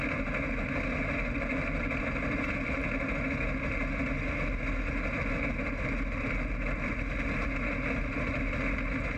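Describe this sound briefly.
Stock car's engine running hard and steadily on a dirt oval, heard from inside the car, loud and unbroken, with wind and tyre noise mixed in.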